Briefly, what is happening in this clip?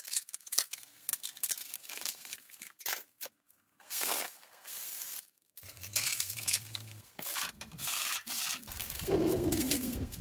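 Irregular knocking, scraping and clattering from hand work on wood and tools.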